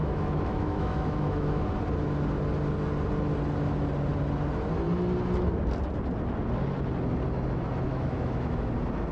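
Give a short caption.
Jet boat under way.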